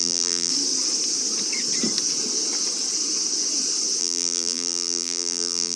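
Insects shrilling in a steady, even, high-pitched drone, with a faint low murmur of outdoor ambience beneath it.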